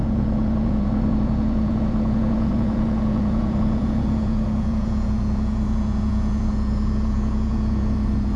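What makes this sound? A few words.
aircraft engine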